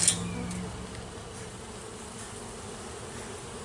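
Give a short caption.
Honey bees buzzing steadily around an open hive during an inspection, with scattered sharp clicks and knocks as frames are worked.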